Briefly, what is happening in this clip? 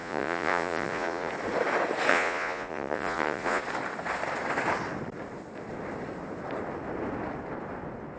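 Skis sliding over packed snow, mixed with wind rushing over a helmet-mounted camera's microphone.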